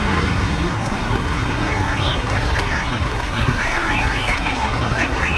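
Street traffic running steadily, with a high warbling whistle that rises and falls several times over the second half.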